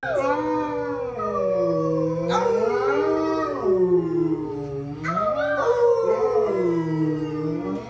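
A dog howling in long, drawn-out calls that rise and fall in pitch, with overlapping howls.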